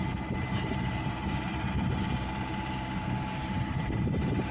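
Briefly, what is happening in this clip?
Komatsu PC75UU mini excavator's diesel engine running steadily.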